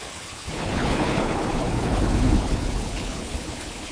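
A rumble of thunder with rain, starting about a second in, swelling, then fading away near the end.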